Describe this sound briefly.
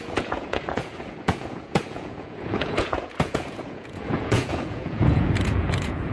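Fireworks display.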